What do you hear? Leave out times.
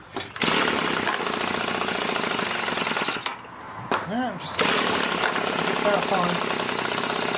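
Echo PB-265LN leaf blower's small two-stroke engine running, which the owner feels is lacking power.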